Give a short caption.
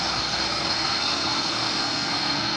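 Boeing 747's four jet engines at taxi power: a steady jet rumble with a high whine over it.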